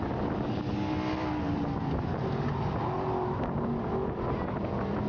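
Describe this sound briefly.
Several dirt-track race cars running laps together, their engines loud and continuous, with the pitch rising and falling as the cars accelerate down the straights and lift into the turns.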